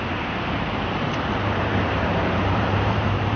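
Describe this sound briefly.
Street traffic heard through a Rode VideoMic with its foam windscreen and Deadcat fur cover, switch set to flat: a steady hiss of passing traffic.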